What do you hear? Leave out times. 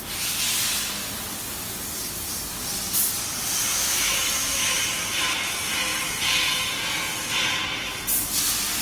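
Pneumatic manipulator with a tube gripper at work: compressed air hisses from it several times in short bursts.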